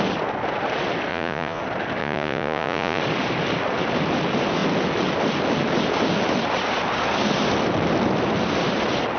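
Steady rushing noise of sliding down a groomed ski run: the hiss and scrape of the board or skis on packed snow, mixed with wind buffeting the microphone.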